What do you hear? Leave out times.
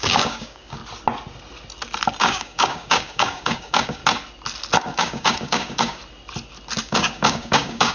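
Kitchen knife slicing green onions on a wooden cutting board.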